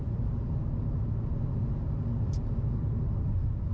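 Steady low rumble of road and engine noise inside a car cabin at highway speed, with a brief faint click a little past halfway.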